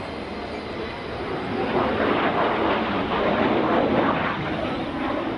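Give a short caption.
Avro Vulcan's four Rolls-Royce Olympus turbojets as the bomber flies past.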